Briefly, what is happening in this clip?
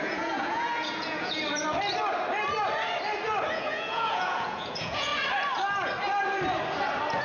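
A basketball being dribbled on a hardwood gym floor amid the overlapping chatter and shouts of players and spectators, echoing in a large gym.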